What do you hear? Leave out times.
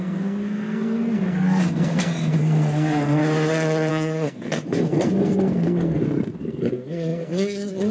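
Rally cars driven flat out on a stage, engines revving high and climbing in pitch through quick upshifts. A run of sharp cracks follows the first set of upshifts.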